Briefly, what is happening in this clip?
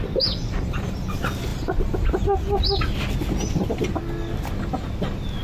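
Shamo chickens clucking: scattered short clucks.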